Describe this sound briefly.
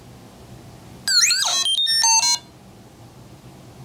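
An Arduino Uno playing R2-D2-style beeps and whistles as square-wave tones through a small 8-ohm toy speaker: two short bursts of rapid chirps, sweeping whistles and stepped beeps.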